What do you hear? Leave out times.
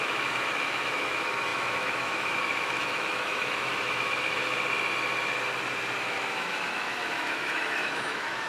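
Loader tractor's engine running steadily under way, heard from inside the cab.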